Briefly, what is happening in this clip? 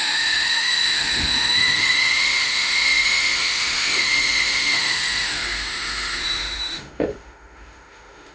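Cordless drill with a paddle mixer running in a bowl, mixing casting plaster and water into a slurry; the motor whine rises and falls in pitch as the speed changes.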